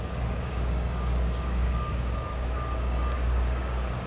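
Jet airliner engines at the airport, a steady low rumble with a few faint short high chirps over it.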